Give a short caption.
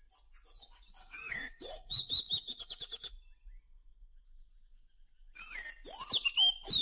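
Madagascar magpie-robin singing.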